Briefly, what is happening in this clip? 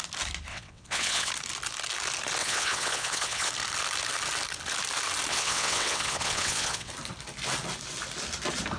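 Clear plastic bags crinkling as they are handled and stacked together.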